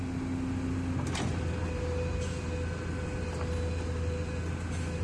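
L&T-Komatsu hydraulic crawler excavator running steadily while digging, with a low engine hum and a steady whine that shifts higher about a second in, together with a single sharp knock.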